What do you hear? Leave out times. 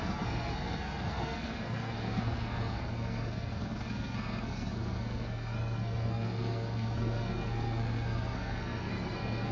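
Sikorsky S-76 helicopter running on the pad after landing.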